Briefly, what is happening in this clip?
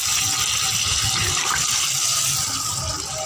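Mutton curry in a kadai hissing and bubbling just after water has been poured in.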